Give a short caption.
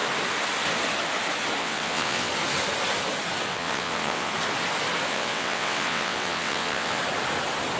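Sea surf: small waves breaking and washing up a sandy beach in a steady, continuous wash of noise.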